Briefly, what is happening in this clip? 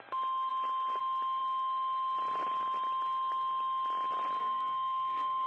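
NOAA Weather Radio Emergency Alert System activation.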